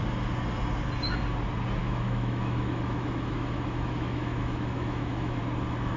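Steady mechanical hum: a constant low droning tone over a broad hiss, unchanging throughout.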